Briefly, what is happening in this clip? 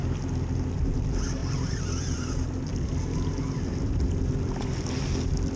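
Boat motor running with a low, steady hum, under wind buffeting the microphone and water sloshing against the hull, with three brief high hissing spells.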